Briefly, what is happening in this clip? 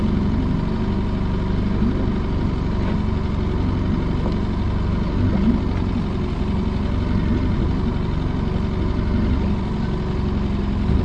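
Motor running steadily as the dinghy's winch hauls a lobster pot up on its rope, with a faint constant whine over a low hum.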